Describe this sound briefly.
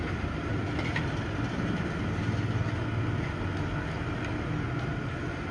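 Pakodas deep-frying in a large iron kadhai of hot oil, a steady sizzle, with a few sharp clinks of the metal skimmer against the pan. Steady road-traffic rumble runs underneath, with a few short high tones.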